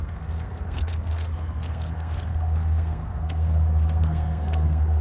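A steady low rumble that grows louder about three seconds in, with a faint hum coming in near the end. Over it, light metallic clinks and jingles come again and again, like the dog's collar tags and leash hardware as it walks.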